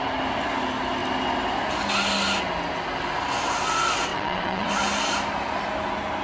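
A radio-controlled construction model at work: a steady motor hum with a faint low whine that shifts slightly in pitch, and three short hissing bursts of about half a second each, about a second apart, starting a little after one and a half seconds in.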